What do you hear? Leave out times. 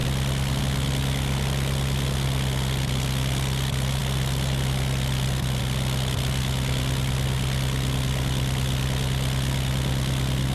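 Seven-cylinder Gnome rotary aero engine running steadily and loud with its propeller turning.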